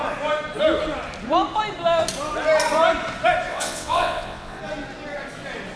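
Steel longswords striking during a fencing exchange: three sharp metallic hits in the middle, over excited voices calling out.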